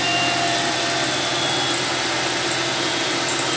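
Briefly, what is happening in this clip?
Bridgeport BRJ milling machine cutting a circle in a metal plate under CNC control.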